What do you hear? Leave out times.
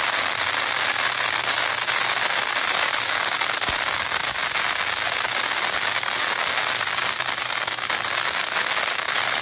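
Ground fountain fireworks spraying sparks with a steady, dense crackling hiss.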